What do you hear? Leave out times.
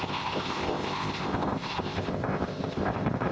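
Adventure motorcycle's engine running at low speed, heard from the rider's seat as the bike goes slowly down a rough dirt track.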